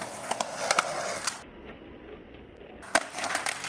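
Skateboard wheels rolling on asphalt with several sharp clacks. About three seconds in there is a loud smack, then more knocks, as the board and skater hit the road in a fall.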